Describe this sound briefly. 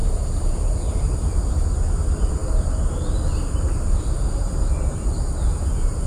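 Steady high-pitched insect chorus over a constant low rumble, with a few faint short chirps.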